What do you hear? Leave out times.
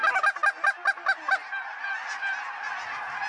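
A huge flock of snow geese calling in flight, a dense continuous chorus of high honking and yelping.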